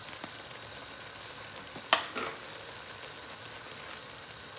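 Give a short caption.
Chicken, carrots and freshly added shredded cabbage frying in sauce in a wok on high heat: a steady sizzle.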